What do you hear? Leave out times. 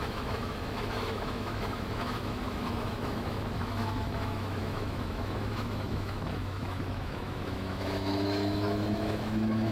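Triumph Tiger 1200 Explorer's three-cylinder engine running at road speed under a steady rush of riding noise.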